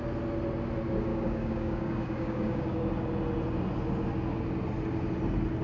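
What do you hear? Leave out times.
Docklands Light Railway train heard from inside the carriage: rumble and rail noise, with the traction motor whine falling slowly and steadily in pitch as the train slows into a station.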